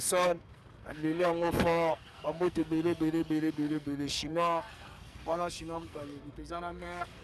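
A man speaking, with a steady engine hum from vehicles underneath.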